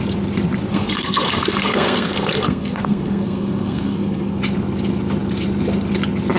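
Water slurping and gurgling through a dishwasher drain hose being sucked on by mouth to clear a suspected blockage, with a spluttering spit. A steady low hum runs underneath.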